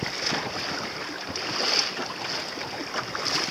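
Water splashing and lapping against the hull of a small sailing dinghy under way through choppy water, an uneven run of small slaps over a steady wash, with wind on the microphone.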